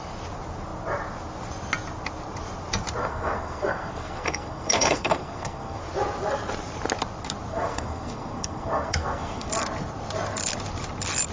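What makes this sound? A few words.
ratchet wrench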